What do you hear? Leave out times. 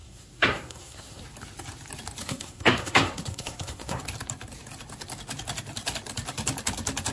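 Wire balloon whisk beating eggs and sugar in a glass bowl.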